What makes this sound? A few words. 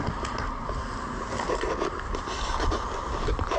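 footsteps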